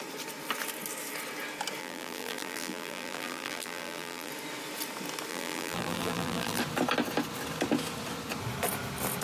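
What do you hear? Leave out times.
Scattered clicks, taps and light scrapes of hand work on a glue-up of 2x4 boards: the glue bottle, a spreader and the boards being handled.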